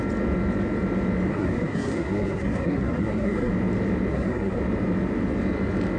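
Steady machine drone with a faint high whine over it, unchanging throughout, and a few faint soft rustles as salad leaves are handled.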